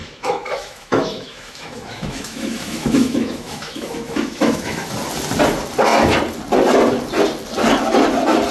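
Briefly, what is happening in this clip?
Irregular rustling and scraping of a woven plastic sack being handled and shaken, white plaster powder pouring out of it onto a cloth.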